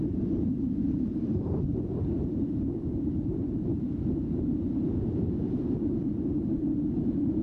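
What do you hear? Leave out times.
Truck driving along a road, a steady rumble of engine and road noise heard from the vehicle.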